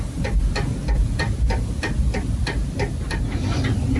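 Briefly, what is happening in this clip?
Wooden mantel clock ticking faintly in a steady, even rhythm over a low room rumble.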